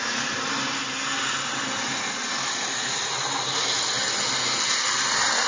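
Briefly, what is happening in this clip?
Model steam train running on the layout.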